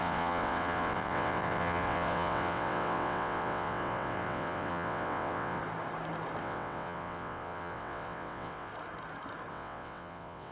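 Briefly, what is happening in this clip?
A road vehicle passes along the street.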